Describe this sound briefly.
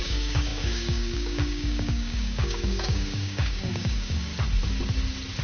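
Chicken wings and carrot chunks sizzling in hot oil in a stainless steel frying pan, with a spatula stirring and scraping against the pan. A quiet background tune of short stepping notes plays underneath.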